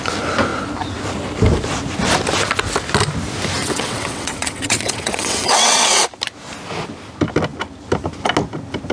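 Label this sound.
cordless drill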